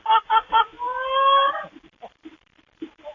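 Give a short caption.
Hens clucking and cackling, thin-sounding through a small bird-cam microphone.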